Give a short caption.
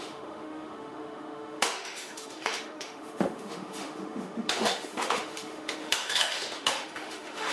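A plastic vacuum cleaner body being broken apart: a string of cracks, snaps, knocks and rattles as the casing is hammered and wrenched apart by hand and loose pieces clatter on a concrete floor.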